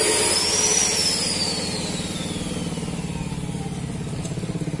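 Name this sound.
vehicle engine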